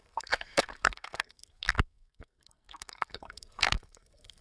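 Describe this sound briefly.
Water sloshing and bubbling around a camera held underwater.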